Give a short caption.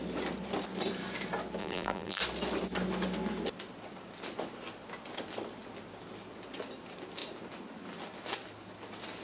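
Steel tire chains clinking and rattling as they are pulled and worked over a tractor's rear tire, with scattered sharper clanks of the links. The handling is busiest through the first two-thirds.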